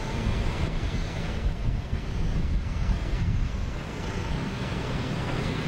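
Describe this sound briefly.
Heavy lifting machinery's engines running steadily: a low hum with a rumble under it.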